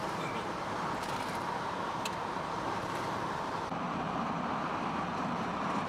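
Steady road noise of a moving cab-over camper: even tyre and wind rush with no change in pace.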